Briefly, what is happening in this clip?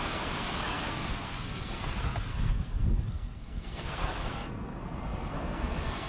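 Small waves washing on a sandy beach, with wind buffeting the microphone in a steady low rumble.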